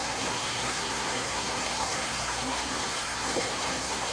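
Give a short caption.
Aquarium aeration: streams of air bubbles rising and bubbling steadily through the tank water, with a faint low hum underneath.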